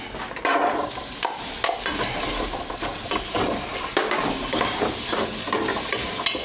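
Chopped onion, carrot and celery landing in hot oil in a stainless steel stockpot and sizzling, the start of sweating the vegetables. A steady hiss sets in about a second in, with scattered sharp clicks over it.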